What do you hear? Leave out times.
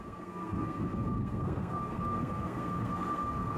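A Chiba New Town Railway 9800-series electric train standing at a station platform, its on-board equipment giving a steady high-pitched whine over a low hum.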